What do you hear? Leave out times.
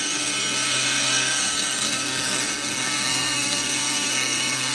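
AC TIG welding arc on cast aluminum: a steady buzz with a hiss over it, from an Everlast 325 EXT welder, as a drain bung is welded into an aluminum oil pan.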